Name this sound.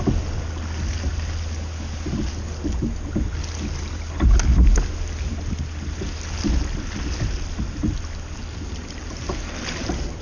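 kayak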